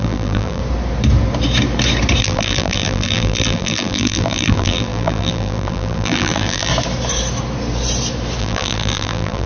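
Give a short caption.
Hands handling tube-microphone parts on a workbench: scattered small clicks, scrapes and rubbing.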